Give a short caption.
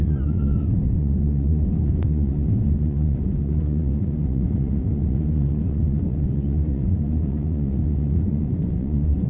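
Steady low rumble of a jet airliner's engines and rolling wheels heard inside the cabin while it rolls slowly on the runway before takeoff.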